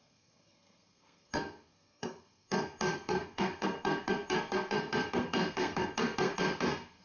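Small ball-peen hammer tapping a folding knife's pivot pin, with the knife resting on the steel head of a claw hammer as an anvil: two single taps, then a quick even run of light, ringing metal-on-metal taps about four a second for some four seconds. The taps peen the pin to take up the blade play. A short scraping rattle follows near the end.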